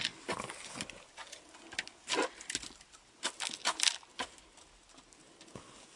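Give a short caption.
Footsteps in rubber boots crunching through deep snow, irregular steps.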